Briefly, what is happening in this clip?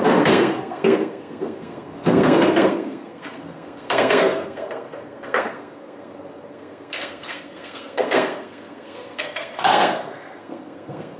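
Irregular knocks, bumps and scrapes of a stage being set: a chair carried on and set down on the stage floor, with footsteps. There are a dozen or so separate thuds, some loud, with no steady rhythm.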